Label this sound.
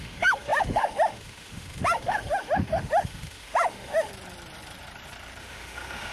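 dog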